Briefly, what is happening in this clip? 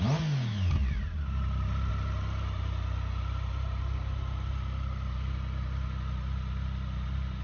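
Triumph Speed Triple 1050's three-cylinder engine idling steadily.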